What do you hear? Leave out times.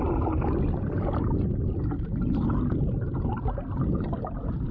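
Underwater rumbling and gurgling of moving water against a submerged camera's microphone. It is loud and continuous.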